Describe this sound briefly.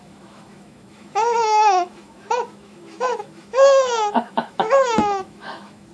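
Baby laughing in a string of short, high-pitched squealing bursts with pauses between, set off by a napkin tickling her face as it wipes her mouth.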